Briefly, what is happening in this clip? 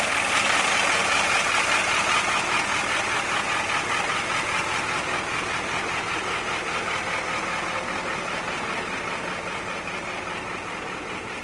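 A vehicle's engine running steadily, with a rushing noise over it that slowly dies down.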